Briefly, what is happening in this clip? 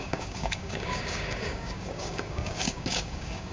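Hands handling and smoothing a paper-covered CD: faint rustling of paper and card with many small scattered clicks and taps.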